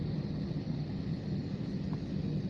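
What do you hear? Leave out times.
Steady low drone inside a jet airliner's cabin as it moves away from the gate and taxis across the apron.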